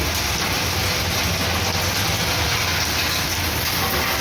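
Steady rain falling on a wet street and paving, an even hiss with a low steady rumble underneath.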